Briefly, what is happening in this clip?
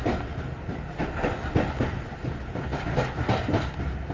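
Steam-hauled railway carriage running, heard from inside: a steady low rumble with frequent clicks and knocks of the wheels over rail joints.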